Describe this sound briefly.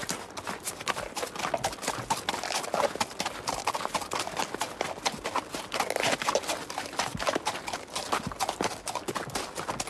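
Horse trotting.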